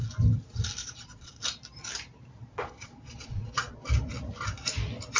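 A knife cutting and scraping the core out of a beefsteak tomato: faint, irregular rasping strokes mixed with a few soft knocks.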